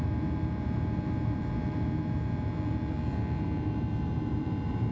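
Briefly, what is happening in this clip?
Boeing 737-800's CFM56-7B turbofan engines at high thrust during liftoff and initial climb, heard from the cabin over the wing: a loud, steady rush of noise with several steady whining tones above it.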